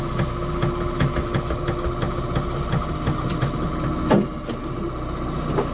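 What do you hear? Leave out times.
Boat's outboard motor running steadily at low speed, a constant drone with a thin whine.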